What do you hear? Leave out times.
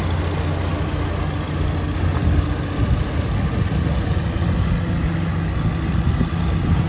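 Massey-Harris Pony tractor's small four-cylinder engine running at a low, steady speed as the tractor is driven, its note wavering a few times as the speed changes.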